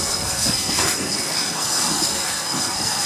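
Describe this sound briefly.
Jet aircraft engines running on a carrier flight deck.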